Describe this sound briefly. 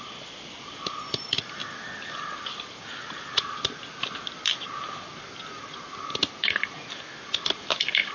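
Knife cutting peeled jackfruit seeds into quarters by hand: scattered sharp clicks as the blade goes through each seed and the pieces drop into the tub.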